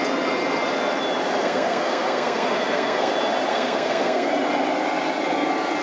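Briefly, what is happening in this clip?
Radio-controlled scale truck's electric drive running as it crawls over dirt: a steady mechanical noise with thin whines that drift in pitch.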